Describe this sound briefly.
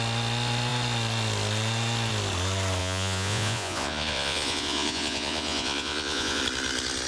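Two-stroke chainsaw cutting through large pine logs. The engine pitch rises and falls over and over as the saw is throttled up and bogs down in the cut.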